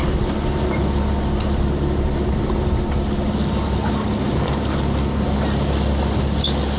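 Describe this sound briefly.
Sailing yacht under way at sea: wind buffeting the microphone and water rushing along the hull over a steady low hum, with a few short high squeaks.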